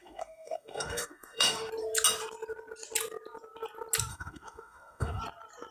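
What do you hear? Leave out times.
Dishes and cutlery clinking at a meal: a few sharp, irregular clinks.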